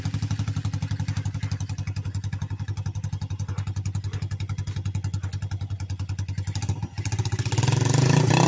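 Honda TRX90 four-stroke single-cylinder engine in a small pit bike, idling with an even putter just after being started, then revving up about seven seconds in as the bike pulls away, the sound dropping off near the end.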